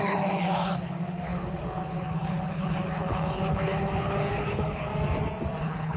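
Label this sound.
race car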